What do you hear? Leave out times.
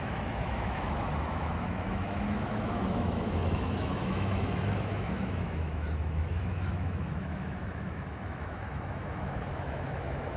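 A steady outdoor rumble of wind and road traffic.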